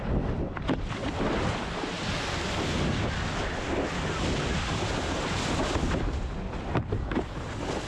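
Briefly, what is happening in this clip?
Wind buffeting a head-mounted action-camera microphone over the steady rush and hiss of a wakeboard cutting across water.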